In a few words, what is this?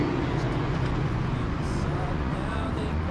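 traffic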